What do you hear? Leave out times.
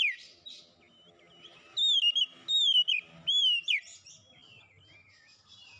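Oriental magpie-robin singing.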